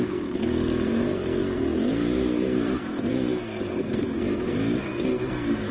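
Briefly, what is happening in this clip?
KTM 300 two-stroke dirt bike engine revving up and down in short, repeated throttle bursts as the bike is ridden over technical trail.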